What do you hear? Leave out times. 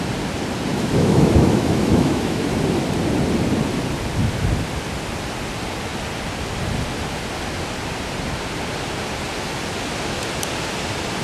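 Thunder rumbling over a steady hiss of rain.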